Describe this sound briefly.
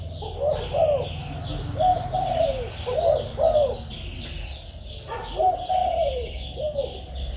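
Spotted doves cooing, repeated phrases of several low coos with short pauses between them. Faint high chirping runs underneath.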